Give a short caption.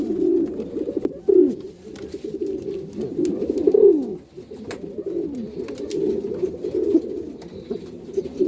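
Several male Rafeño pigeons cooing without pause, their low coos overlapping.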